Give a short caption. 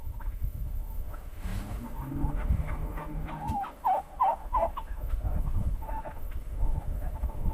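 A flock of domestic turkeys gobbling in several bouts.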